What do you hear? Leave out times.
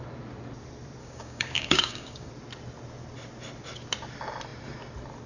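Clicks and light clinks of a black truffle grinder bottle being handled on a table.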